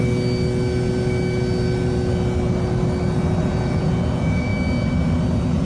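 Cabin noise of a propeller airplane in flight: a steady engine drone and airflow rush with a few constant hum tones.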